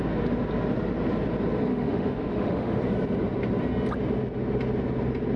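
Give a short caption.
Steady engine drone and tyre noise of a car driving along, heard from inside the cabin.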